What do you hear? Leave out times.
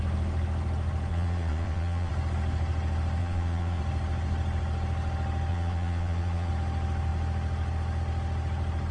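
Diesel engine of a wooden abra water taxi running steadily under way, a loud, even low hum.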